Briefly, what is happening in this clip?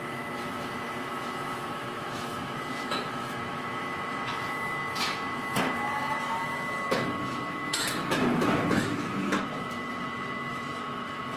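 Baumkuchen oven machine running, its rotating spit giving a steady hum with a thin, constant high whine.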